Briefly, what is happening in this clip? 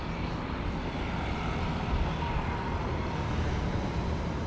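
City street ambience: a steady low rumble of road traffic.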